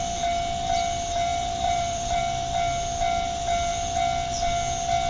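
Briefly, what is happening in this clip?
Japanese railway level-crossing warning bell ringing steadily in a regular repeating pattern.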